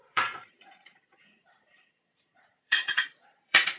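Dishes knocking and clinking as a plate and bowl are moved on the table: one knock about half a second in, a quick run of clinks around three seconds, and another knock near the end.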